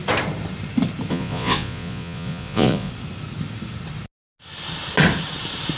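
A few light clinks and knocks as a glass teapot is set on top of a metal kettle, the clearest about two and a half seconds in. After a short dropout comes one loud, sharp crack over a steady hiss.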